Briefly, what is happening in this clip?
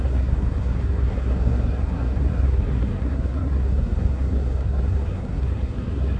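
Cessna Citation business jet's turbofan engines on approach, heard from a distance.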